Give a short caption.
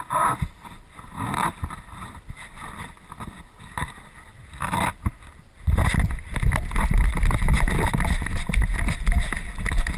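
Irregular bumping and rustling from a camera strapped to a golden retriever moving through snow.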